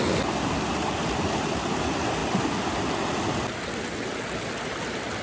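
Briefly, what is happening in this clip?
Fast, shallow mountain creek rushing over a rocky bed.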